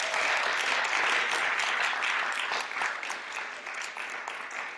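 Audience applause: many hands clapping densely, tapering off near the end.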